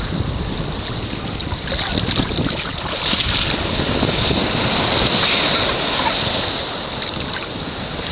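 Ocean surf rushing and washing around the shallows, swelling and easing gently, with wind buffeting the microphone.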